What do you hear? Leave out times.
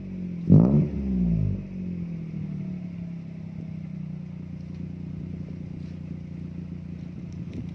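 Perodua Axia's 1.0-litre three-cylinder engine, heard at the tailpipe through a JS Racing-style aftermarket muffler.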